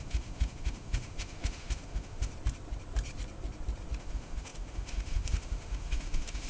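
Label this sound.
canvas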